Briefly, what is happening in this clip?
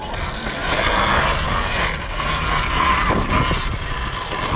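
Talaria Sting electric dirt bike riding under throttle: a steady electric-motor whine over wind rushing on the camera microphone.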